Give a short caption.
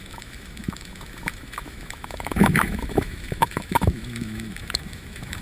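Underwater sound picked up through a camera's waterproof housing: a faint steady hiss broken by about half a dozen sudden gurgling, knocking noises of water and bubbles around a swimming diver.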